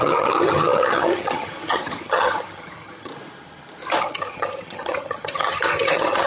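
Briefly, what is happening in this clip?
Pepper humanoid robot's motors whirring as it rolls across a parquet floor on its wheeled base.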